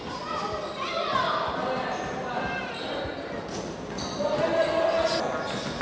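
Basketball bouncing on a wooden gym floor amid players' voices and calls, all echoing in a large sports hall.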